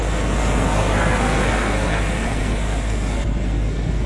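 Storm surf breaking on a beach: a wave swells and crashes about a second in, then washes back, over a steady low rumble. The sound changes abruptly near the end.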